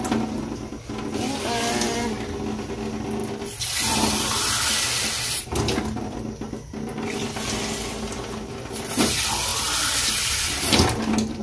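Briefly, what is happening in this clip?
Water poured from a cup into a stainless steel stockpot in several separate pours with pauses between them, adding water for the broth.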